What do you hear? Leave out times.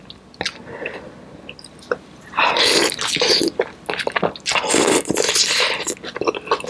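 Close-up eating sounds: a person biting into and chewing sauce-covered seafood.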